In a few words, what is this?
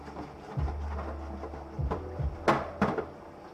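cupboard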